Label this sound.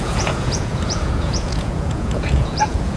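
buffalo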